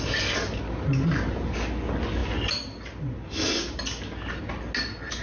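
Spoons and metal chopsticks clinking and scraping against bowls and a pan during a meal, with a few sharp clicks spread through. A brief murmured voice a little over half a second in.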